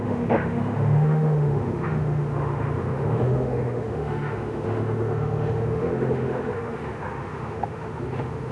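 Motor vehicle engine running, a steady low hum that shifts slightly in pitch, with faint scattered clicks over it.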